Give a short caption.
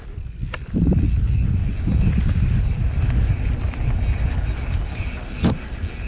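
Mountain bike riding down a dirt trail: a heavy wind rumble on the camera microphone and tyre noise on dirt, broken by sharp knocks and clatters of the bike going over bumps.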